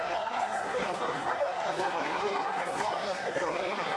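Crowd of spectators chattering and calling out: many overlapping voices at once in a large hall.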